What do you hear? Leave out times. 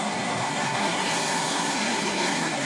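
Mud truck engines running hard at high revs while the trucks churn through a deep mud pit.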